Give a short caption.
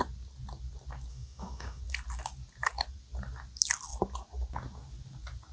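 Close-up chewing of a soft cream-filled donut, with many small wet mouth clicks.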